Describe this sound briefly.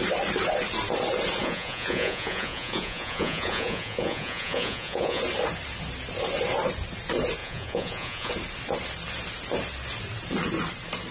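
Green peas frying in hot oil in a metal pot, sizzling steadily, while a metal spoon stirs them with frequent clinks and scrapes against the pot.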